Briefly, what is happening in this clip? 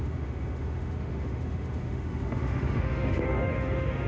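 Cabin noise inside a South Western Railway Class 159 diesel multiple unit running at speed: steady rumble of the underfloor diesel engine and wheels on the rails.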